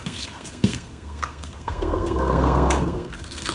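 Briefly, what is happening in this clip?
Eating sounds.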